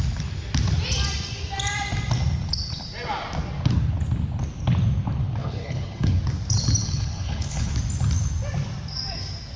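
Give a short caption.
Basketball game sounds in a gym with a hardwood floor: a ball bouncing, many short, high sneaker squeaks, and the voices of players and spectators ringing in the large hall.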